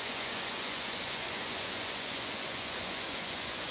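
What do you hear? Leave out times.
Several waterfalls pouring down a cliff face into a rocky river, making a steady, unbroken rush of falling and churning water.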